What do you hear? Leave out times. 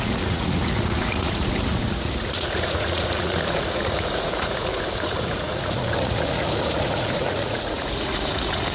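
Steady watery hiss of food cooking on the stove.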